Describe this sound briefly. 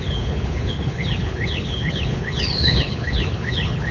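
Canada goose goslings peeping.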